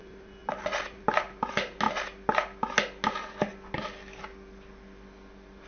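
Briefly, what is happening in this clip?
A spoon scrapes and knocks against a plastic bowl as ground walnut-and-almond filling is tipped out onto pastry in a baking tray.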